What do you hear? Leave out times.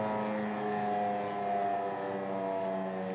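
Model 5 electromechanical outdoor warning siren sounding its steady Alert tone, a loud held note with several overtones that sags slowly in pitch.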